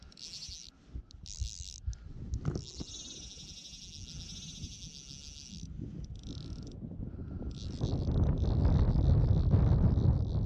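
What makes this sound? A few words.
fishing reel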